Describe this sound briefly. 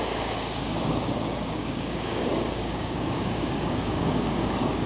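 Pressure washer jet spraying water hard against a zero-turn mower's deck and tires. It is a steady, continuous hiss with no breaks, blasting off mud and grass stains loosened by a soaked-on truck wash.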